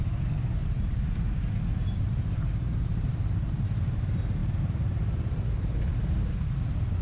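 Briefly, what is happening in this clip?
Road ride on a motorbike in heavy motorbike and car traffic, heard from a camera mounted on the bike: a loud, steady low rumble of engines and wind on the microphone.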